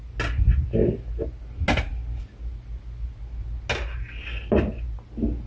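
A few sharp clicks and knocks, about four in all, spread through a quiet stretch, as a tape measure is handled and set down on a laminate countertop.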